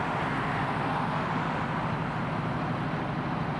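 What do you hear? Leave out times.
Fire engine siren wailing, rising and falling in slow sweeps.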